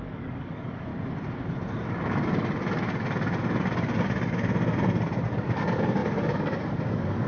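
Cement mixer truck driving past, its engine and tyres making a steady rumble that builds to its loudest about halfway through.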